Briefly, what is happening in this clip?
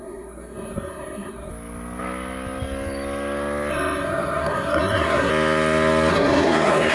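Honda VFR800 V4 engine through a Delkevic aftermarket exhaust, idling with a few throttle blips.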